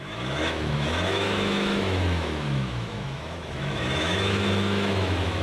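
Ford Ranger Wildtrak's 2-litre turbocharged four-cylinder diesel engine revved twice, each time rising, holding and dropping back.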